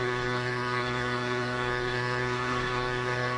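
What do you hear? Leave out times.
Steady electrical hum with a stack of steady overtones, from the FPV flying wing's electric power system and video link in level cruise; the pitch drifts only slightly.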